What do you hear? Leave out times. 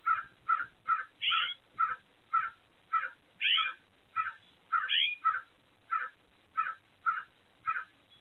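A bird calling over and over.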